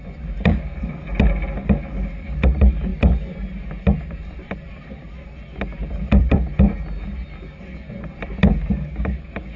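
Choppy river water slapping against the hull of a moored floating clubhouse: irregular sharp knocks, about one or two a second, over a steady low rumble of wind.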